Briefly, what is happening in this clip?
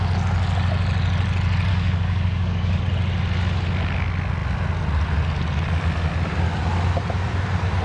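Several North American T-6 Texans' nine-cylinder Pratt & Whitney R-1340 radial engines running as the planes taxi.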